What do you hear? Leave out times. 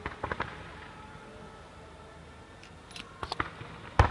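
Fireworks going off in a display.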